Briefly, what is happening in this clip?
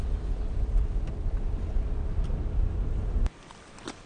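Low, steady rumble of a car driving on a wet, mud-strewn road, heard from inside the cabin.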